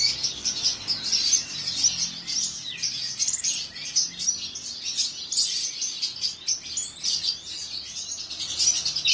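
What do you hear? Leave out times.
A caged songbird singing nonstop in a fast, busy stream of high chirps and twittering notes, with short gliding whistles mixed in.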